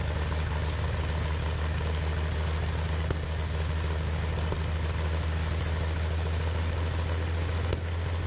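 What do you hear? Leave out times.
Rolls-Royce Griffon 58 36.7-litre V12 aero engine running steadily on a test stand with its propeller turning, a deep, even drone.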